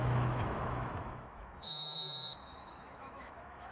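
Referee's whistle: one short, loud, steady blast a little under a second long, about two seconds in, blown to start play, after a second or so of outdoor background noise.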